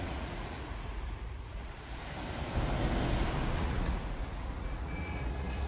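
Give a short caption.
Ocean surf washing onto a beach.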